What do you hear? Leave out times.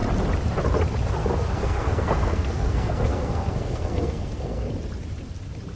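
A long roll of thunder over steady rain.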